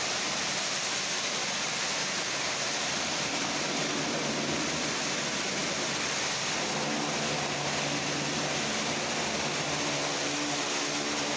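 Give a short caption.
Kärcher pressure washer blasting a jet of water against soot-covered walls: a steady, loud hiss of spray over a low hum.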